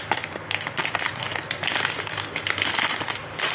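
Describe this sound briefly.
Packaging being handled.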